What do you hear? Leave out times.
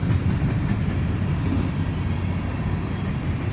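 Empty coal train's steel hopper cars rolling past close by, their wheels clicking steadily over the rail joints in a continuous clickety-clack.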